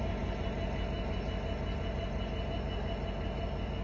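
Class 66 diesel-electric locomotive's two-stroke V12 engine running steadily and loudly as the locomotive passes close by hauling coal hopper wagons.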